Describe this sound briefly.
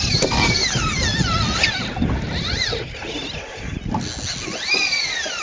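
Fly reel's drag screaming as a hooked tuna runs and strips line off the spool: a whine that rises and falls in pitch with the speed of the run, over a low rumble.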